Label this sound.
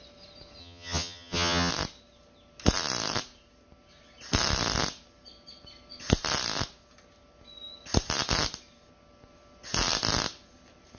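welding arc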